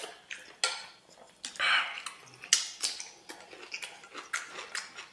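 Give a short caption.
Chopsticks clicking and scraping against a stainless steel bowl as a person eats from its rim, with slurping and chewing.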